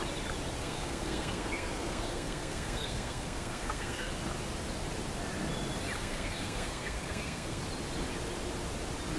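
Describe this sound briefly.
A bear feeding with its head down in dry grass, crunching and rustling.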